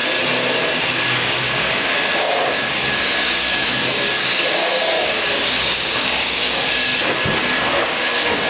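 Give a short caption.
Cordless stick vacuum cleaner running steadily, with a constant high motor whine over its suction noise, as its floor head is pushed over parquet and a rug.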